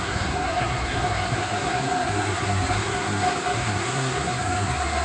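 Metal lathe turning a 6-inch steel workpiece, the tool cutting steadily, with a steady whine over the machine's low rumble.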